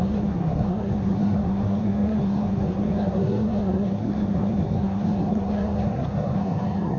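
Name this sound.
hum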